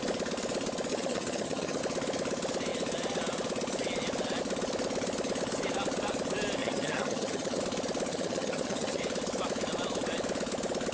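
Fiat 126's 652cc air-cooled two-cylinder engine, bare of its cooling cowling, running steadily and loud, firing evenly on both cylinders.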